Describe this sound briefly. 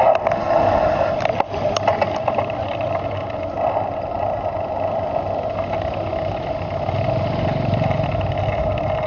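Muffled wind and road noise on a bicycle-mounted action camera riding on pavement, with a steady hum throughout.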